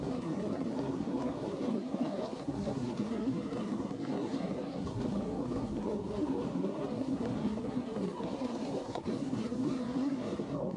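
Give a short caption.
Snowboard sliding and carving on groomed snow, a steady rush and scrape from the board's base and edges, mixed with wind on the microphone.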